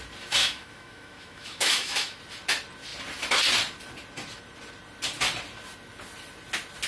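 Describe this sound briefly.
A clear plastic compartment parts box being fetched and opened: a series of irregular knocks, clicks and plastic clatters.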